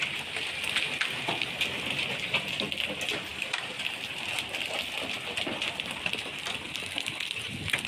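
Hail falling with rain in a hailstorm: a steady hiss with many small, sharp ticks of hailstones striking the road and ground.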